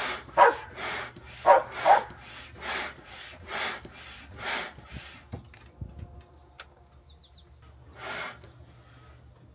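Hand pump inflating an inflatable stand-up paddleboard, pushed in quick strokes of air at about two a second; the strokes stop about four and a half seconds in, with one more near the end.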